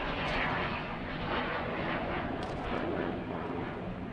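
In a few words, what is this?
engine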